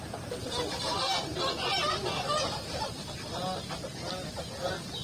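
Waterfowl calling: a run of short, repeated calls from about half a second in, with a few more about three and a half seconds in.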